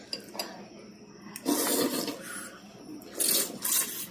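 People slurping noodles from bowls of noodle soup (thukpa). There are two wet, noisy slurps, one about two seconds in and a louder one near the end.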